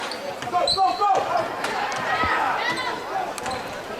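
A basketball being dribbled on a hardwood gym floor, a few scattered bounces, under faint crowd voices and shouts in the gym.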